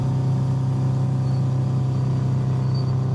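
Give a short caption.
Heavy diesel engines of a Terex TS-14 scraper and the Caterpillar D6H dozer pushing it, running hard and steady under load as the scraper cuts and fills its bowl with dirt. The engine note stays low and unchanging throughout.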